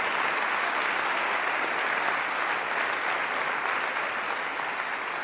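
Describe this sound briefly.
Audience applauding.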